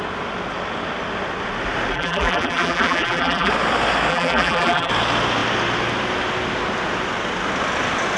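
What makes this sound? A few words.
traffic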